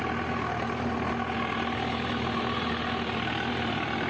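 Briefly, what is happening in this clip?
Preet 6049 tractor's diesel engine running steadily while pulling a disc harrow, heard from the driver's seat beside the exhaust stack.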